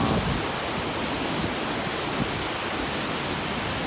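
Ocean surf breaking on a beach, a steady wash of waves, with wind on the microphone.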